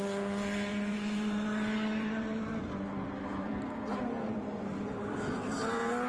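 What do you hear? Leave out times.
A BRDC British Formula 3 single-seater's engine at racing speed. The note climbs steeply and drops sharply at each gear change, over and over, with stretches held at a steady pitch between.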